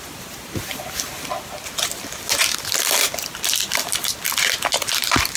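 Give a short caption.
Wrapper crinkling and rustling as a small bath product is unwrapped by hand, in irregular crackly bursts.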